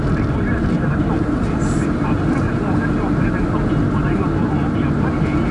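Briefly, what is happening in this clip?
Steady engine and tyre rumble of a car driving on an asphalt road, heard from inside the cabin, at an even level throughout.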